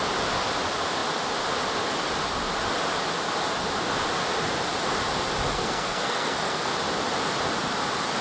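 Tall, narrow waterfall pouring down a rock face into a rocky plunge pool: a steady, unbroken rush of falling water.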